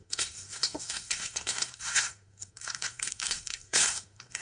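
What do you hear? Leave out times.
Paper sachet of baking powder being crinkled and torn open: a run of rustling and crackling.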